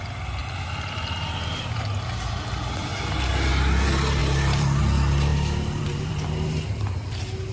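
A motorcycle approaching and passing close by, its engine loudest about four seconds in and then fading, over a steady low hum.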